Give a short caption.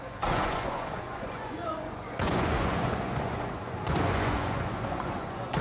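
Aerial cylinder firework shells bursting overhead.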